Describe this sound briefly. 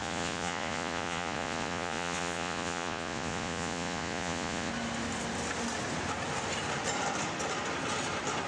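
Cat 340SB demolition excavator working its Cat MP 345 multi-processor in concrete rubble: the diesel engine and hydraulics run under load amid a continuous crunching and clattering of concrete and metal.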